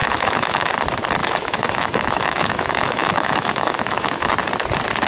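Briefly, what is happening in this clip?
Heavy rain falling steadily onto standing water and wet grass: a dense, even spatter of countless drop impacts.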